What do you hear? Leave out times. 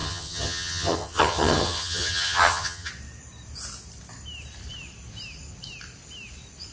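Hands working slime ingredients in a bowl.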